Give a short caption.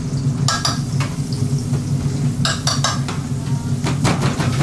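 Commercial kitchen din: a steady low hum under frying sizzle, with scattered clinks and knocks of metal pans and utensils.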